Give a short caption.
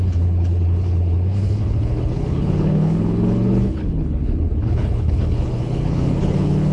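Cammed 351 Windsor V8 with forward-facing headers, heard loud from inside the cabin, pulling away through the gears of a manual gearbox.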